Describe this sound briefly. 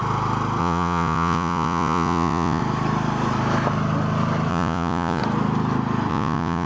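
Craftsman riding lawn tractor with a hydrostatic transmission, its engine running steadily as it is driven through snow and mud.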